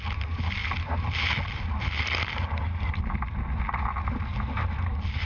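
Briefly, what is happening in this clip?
Wind buffeting the microphone of a GoPro aboard a Solo sailing dinghy, over the rush and splash of water against the hull as the boat sails.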